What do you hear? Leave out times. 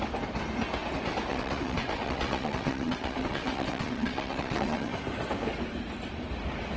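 Coaches of the Udaipur–Delhi Sarai Rohilla Humsafar Express passing at speed on a non-stop run.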